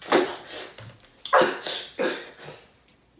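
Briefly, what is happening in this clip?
A person chugging a bottle of carbonated soda.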